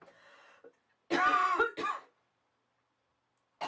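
A woman coughing and clearing her throat, set off by vinegar fumes: a loud cough about a second in, a shorter one right after it, and a brief one near the end.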